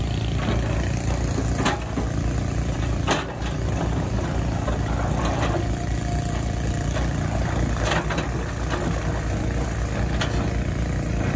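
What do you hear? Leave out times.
Tata Hitachi Zaxis 120H excavator's diesel engine running steadily under hydraulic load as it digs and loads rock, with scattered knocks and clatter of stone.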